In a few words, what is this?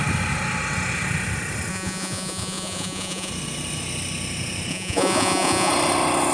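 engine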